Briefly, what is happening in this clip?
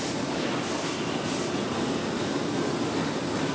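Steady industrial roar of a glassblowing workshop, the even noise of furnaces and air blowers around the bench.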